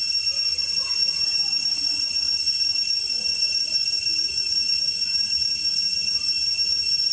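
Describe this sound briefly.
Loud, steady, high-pitched insect drone, unbroken and even in level, with faint voices underneath.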